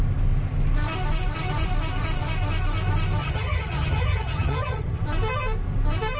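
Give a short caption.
Heavy truck's diesel engine and road noise heard from inside the cab while driving.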